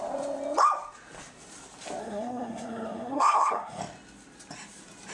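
Small dog growling in a long, steady rumble that breaks into a sharp bark, twice over. It is a frightened dog's warning at a cardboard mail-carrier cutout it is scared of.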